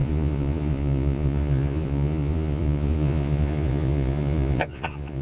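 Steady low rumble and hiss inside the cab of a parked truck with its engine idling; it drops away suddenly about four and a half seconds in.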